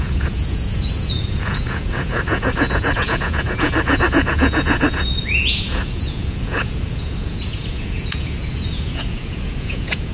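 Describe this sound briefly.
Small saw blade of a Swiss Army knife cutting a notch into a wooden bow-drill hearth board.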